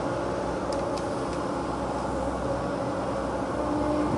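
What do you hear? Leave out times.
Menzi Muck walking excavator's diesel engine and hydraulics running steadily while working a flail mower head.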